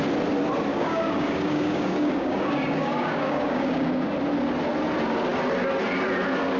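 Engines of several compact pickup race trucks running at speed around a dirt oval: a steady mixed engine drone whose pitches rise and fall a little as the trucks pass.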